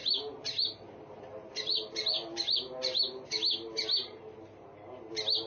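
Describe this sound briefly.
Scarlet minivet (sepah raja) calling.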